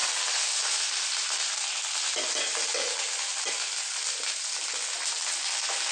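Dried red chillies and curry leaves sizzling hard as they hit hot oil in a kadai for a tempering. The sizzle is loudest at first and slowly settles. A steel slotted spatula stirs and knocks lightly against the pan a few times.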